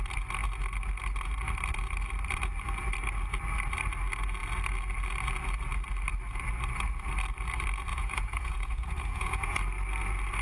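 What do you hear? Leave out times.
Can-Am Renegade 500 ATV's single-cylinder four-stroke engine running under way on a dirt trail, its revs rising and falling slightly, over a steady low rumble.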